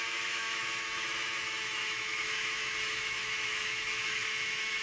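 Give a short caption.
Countertop blender motor running at full speed, blending a liquid protein shake.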